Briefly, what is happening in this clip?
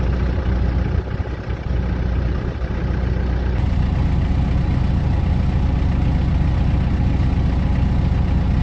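Compact tractor's engine idling steadily.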